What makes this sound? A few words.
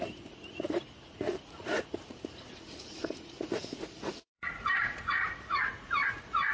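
turkey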